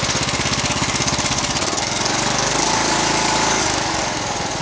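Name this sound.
lawn mower engine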